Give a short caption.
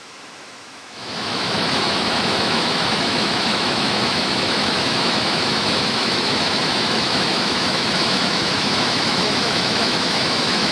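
Loud, steady rush of white water from a mountain stream cascading over boulders.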